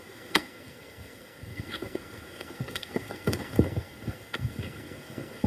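A long-handled pick striking rocky ground: a sharp clink about half a second in, then irregular knocks, thuds and clattering of loose stones and earth as the ground is broken up.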